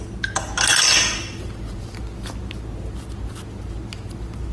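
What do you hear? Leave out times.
Hard plastic lipstick tubes handled close to the microphone: a few sharp clicks.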